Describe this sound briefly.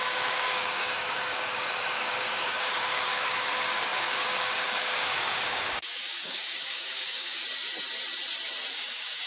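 Electric drill spinning a buffing wheel, a steady whirring hiss with a faint motor whine, as a clear plastic windshield is buffed against it to polish out yellowing.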